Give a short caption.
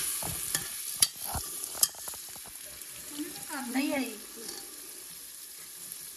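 Potatoes and peas frying in hot oil in a pan with turmeric and masala just added, sizzling steadily while a metal spoon stirs them and knocks and scrapes against the pan.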